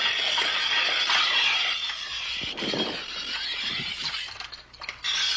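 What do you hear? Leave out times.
Steel blade held against a turning grindstone.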